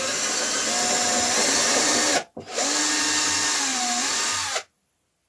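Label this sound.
cordless drill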